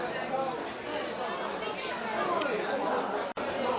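Crowd chatter: many people talking at once, with no single voice clear. The sound cuts out for an instant about three and a half seconds in.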